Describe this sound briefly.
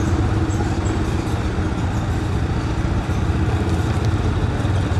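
Quad ATV engine running with a steady low drone as the machine moves off along the trail.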